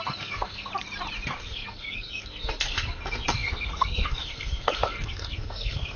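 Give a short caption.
Chickens calling.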